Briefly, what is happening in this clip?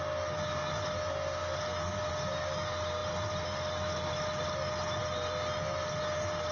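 Desktop three-axis CNC router-engraver running a job.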